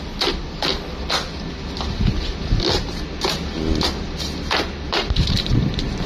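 Irregular sharp clicks and light knocks, about a dozen over several seconds, from plastic-string ties being cut off a stack of plastic crates and the crates being handled.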